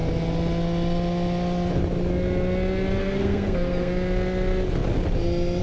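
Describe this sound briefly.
Yamaha XSR900's three-cylinder CP3 engine with an Akrapovič exhaust, pulling away and accelerating through the gears. The pitch climbs steadily and drops back at each upshift.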